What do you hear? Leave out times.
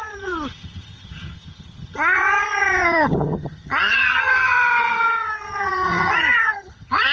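Two stray cats yowling at each other in a territorial standoff.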